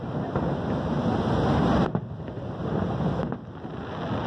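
Fireworks shells exploding: three sharp bangs, the loudest about two seconds in, another near three and a half seconds and one just before the end, over the steady rushing roar of the waterfall.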